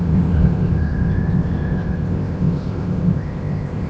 near Allrath, Germany - Whistling windgenerator
Wind generators are a green face of energy production in this area otherwise dominated by huge opencast brown coal mines and associated power stations. All are owned by the company RWE AG, one of the big five European energy companies. Each wind generator has different sound. This one has a characteristic whistle the acoustics of which are weird. The sound can only be heard in certain spots, not necessarily those closest to the turbine.